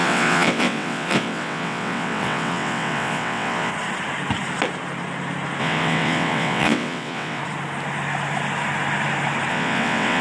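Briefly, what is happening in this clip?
Aerial fireworks shells bursting overhead: about a dozen sharp bangs at irregular intervals, some in quick runs of two or three, over a steady background noise.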